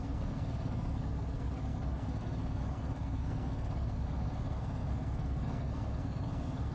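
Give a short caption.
Outrigger boat's engine running steadily under way.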